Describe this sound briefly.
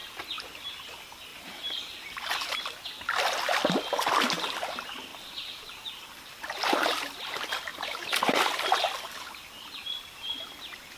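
Shallow stream water splashing and sloshing in short irregular bursts as hands grope through it for fish, over a faint trickle.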